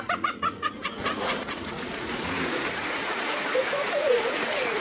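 A quick run of about eight short, high-pitched whoops from two excited male voices in the first second and a half, giving way to steady studio-audience applause.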